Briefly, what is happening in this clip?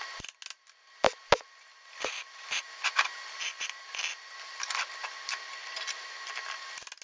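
Steel clamps clicking and clanking against a rolled steel ring and plate as they are set and tightened, with scattered sharp metal knocks over a steady background hiss.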